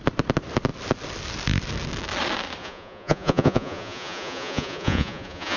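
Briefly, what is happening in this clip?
Professional fireworks display: aerial shells and comets going off in rapid, irregular succession, many sharp bangs over a continuous fizzing hiss.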